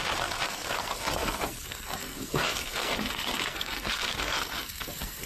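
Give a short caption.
A plastic packet of tortilla wraps crinkling and rustling in irregular bursts as it is handled open and a wrap is pulled out and laid flat. Underneath is a steady crackle of fish fillets sizzling on a portable gas grill.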